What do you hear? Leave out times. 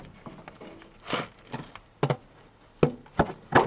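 Hand work on the rocker (valve) cover of a V8 turbo diesel: repeated metallic clicks, knocks and scrapes as its knob nuts are undone and the cover is worked loose and lifted off.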